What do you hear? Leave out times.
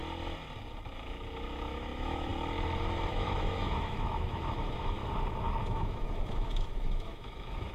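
Dirt bike engine running while the bike is ridden, its pitch rising and falling with the throttle over a heavy low rumble.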